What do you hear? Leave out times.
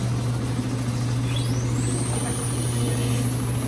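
Mold-A-Matic vending machine running its cycle to mold a plastic Frankenstein figure: a steady loud low hum.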